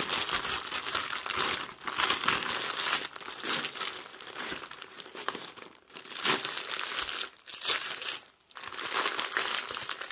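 Clear plastic film over a diamond painting canvas being handled, crinkling almost continuously, with two brief pauses in the second half.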